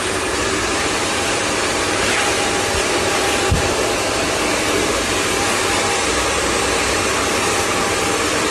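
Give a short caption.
Handheld hair dryer blowing steadily, an even rushing hiss with a faint motor whine.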